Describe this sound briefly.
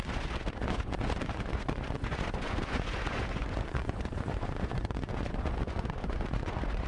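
Yamaha Ténéré 600's single-cylinder engine running while riding, under heavy wind noise on the bike-mounted camera's microphone.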